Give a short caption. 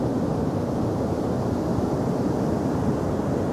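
Steady low rush of wind on the microphone mixed with surf breaking on the shore.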